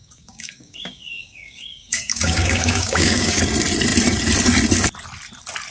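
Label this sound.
paint sprayer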